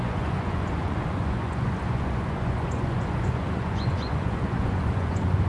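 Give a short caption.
Small river's water rushing steadily over ripples.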